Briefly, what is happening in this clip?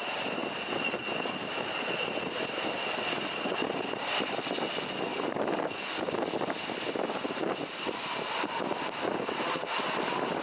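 Eurocopter Tiger attack helicopter flying past, its twin turboshaft engines giving a steady high whine over the noise of the rotors.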